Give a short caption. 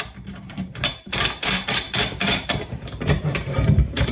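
Aluminium frame pieces, bolts and nuts of a chainsaw mill kit being handled and fitted together on a wooden workbench: irregular clinks, knocks and rattles in clusters with short pauses between.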